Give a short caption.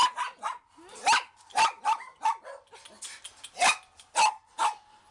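Dogs barking: a rapid, irregular string of short, high-pitched barks.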